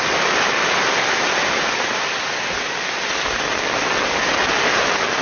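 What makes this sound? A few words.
floodwater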